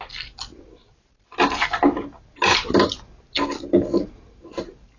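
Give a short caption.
Close-up chewing and crunching of crispy food, in irregular bursts with short pauses between mouthfuls.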